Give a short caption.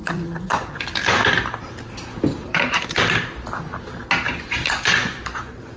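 Plastic Connect Four discs clicking and clattering in an irregular string of sharp taps as they are picked up off a stone countertop, knocked against one another and dropped into the board.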